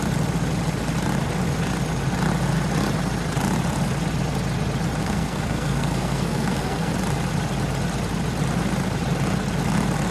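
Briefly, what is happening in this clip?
A field of racing go-karts' small engines idling together, a steady running drone with no revving.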